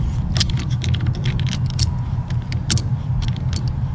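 Locking pliers making irregular sharp metallic clicks as they squeeze a metal clamp onto a semi truck's bundled air and electrical lines, over the steady low rumble of an idling engine.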